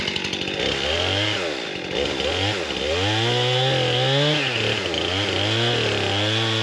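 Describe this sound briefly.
Chainsaw cutting into a standing tree trunk, putting in the felling notch, its engine speed rising and falling as the chain bites.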